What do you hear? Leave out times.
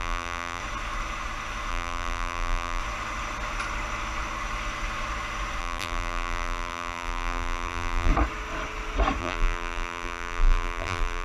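John Deere 1023E compact tractor's three-cylinder diesel engine idling steadily.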